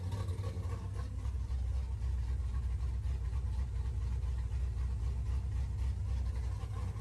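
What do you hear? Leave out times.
LS-swapped 6.0-litre V8 in a Chevy S10, fitted with a large Cam Motion Junkyard Dog nitrous camshaft, running at a steady idle. It is heard first from inside the cab.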